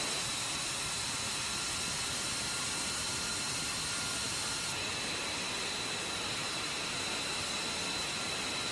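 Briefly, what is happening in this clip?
Fighter jet engines running on the ground: a steady high-pitched whine over a loud hiss.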